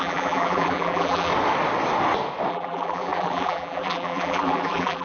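Ice hockey play on a rink: skate blades scraping the ice over a steady hall din, with sharp stick-and-puck clacks, one a little after two seconds and several in quick succession near the end.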